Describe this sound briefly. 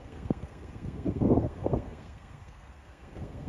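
Wind buffeting the microphone in irregular gusts over city street traffic.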